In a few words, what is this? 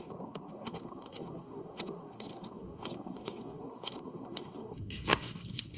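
paper pages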